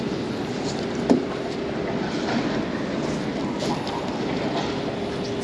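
Steady mechanical hum with one even tone, under wind and water noise, with two sharp knocks about a second and a half apart near the start.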